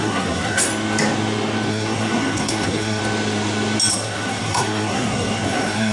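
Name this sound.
hand tools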